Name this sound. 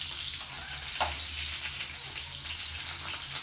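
frying pan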